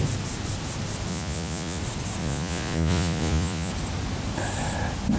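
Felt-tip marker drawing on a whiteboard, faint: a quick run of short scratchy strokes as a row of small hatch marks is sketched along a line, with a few soft knocks.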